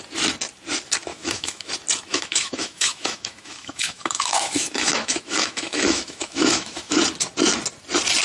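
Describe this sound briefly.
Powdery white ice being crunched and chewed in the mouth: a continuous, irregular run of small crisp crunches.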